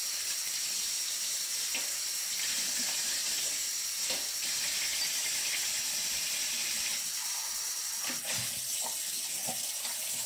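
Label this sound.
water tap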